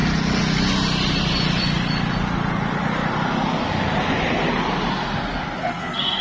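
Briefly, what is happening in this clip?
Road traffic: a motor vehicle approaches and passes.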